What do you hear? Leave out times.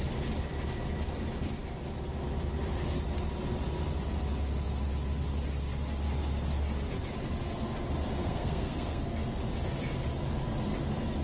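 Scania N94UD double-decker bus under way, heard from inside the passenger saloon: its five-cylinder diesel and ZF automatic drivetrain run steadily, with road and body noise.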